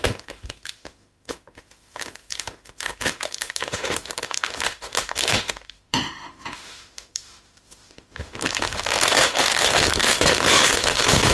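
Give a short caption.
Slime squeezed and poked by fingers, giving scattered short clicking pops and squelches.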